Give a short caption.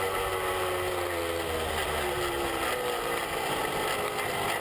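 Small moped engine running under way, its pitch climbing as it accelerates and dropping back several times as the throttle is eased and opened again.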